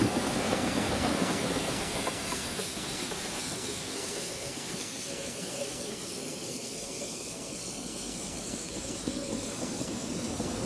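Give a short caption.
Narrow-gauge Garratt steam locomotive hauling its coaches past.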